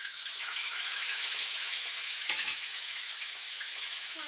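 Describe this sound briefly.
Food frying in hot oil in a pan on a gas stove.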